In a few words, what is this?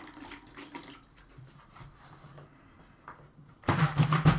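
pouring water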